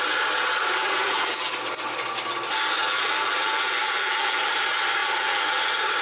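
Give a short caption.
Metal-cutting bandsaw running and sawing through a steel nail used as a drive pin.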